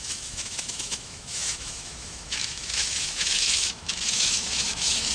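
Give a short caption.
Flour shaken from a plastic bag with a light rustle.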